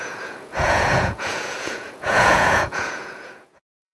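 A person breathing heavily: two loud, rasping breaths about a second and a half apart, each trailing off, before the sound cuts off abruptly near the end.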